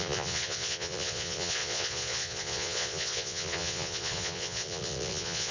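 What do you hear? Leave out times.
Mazda Demio engine running hard under load, heard from inside the cabin, with loose gravel crunching and rattling against the car's underside as it is driven on a dirt course. The noise is loud and steady throughout.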